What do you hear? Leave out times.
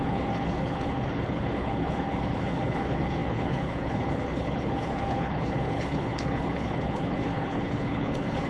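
Steady running noise heard inside the passenger car of a Super Hakuto limited express, a Chizu Express HOT7000-series diesel railcar, as it travels along the line. A dense rumble of wheels on rail carries a few held tones from the running gear.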